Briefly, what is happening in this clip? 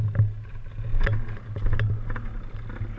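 Yamaha DT175's single-cylinder two-stroke engine running under way as a low steady drone.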